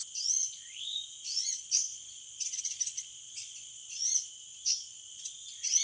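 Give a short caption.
Small birds chirping.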